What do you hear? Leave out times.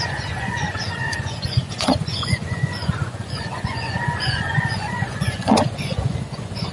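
Chickens clucking and roosters crowing, calling on and off, with a few sharp clicks scattered through.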